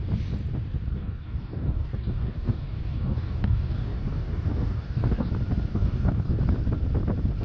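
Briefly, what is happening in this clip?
Airflow buffeting the camera microphone in paraglider flight: a steady, low rumbling wind rush, with a faint wavering whistle now and then.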